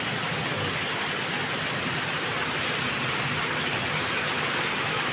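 Heavy rain pouring down steadily, an even hiss with no breaks.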